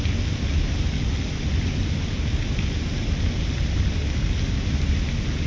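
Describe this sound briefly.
Steady outdoor ambience: an even hiss with a low rumble underneath and two faint, steady high tones, with no distinct events.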